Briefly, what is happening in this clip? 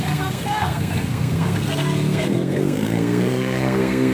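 Busy city street noise: traffic and people talking.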